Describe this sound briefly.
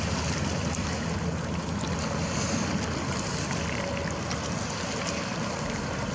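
Small waves lapping and splashing at the lake's edge right beside a microphone a few inches above the water, with many small crackling splashes and a few sharper ticks.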